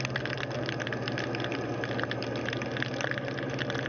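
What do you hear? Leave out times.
Underwater hum of a motor heard through the water, its low tone stepping up and down in pitch a few times over a steady wash.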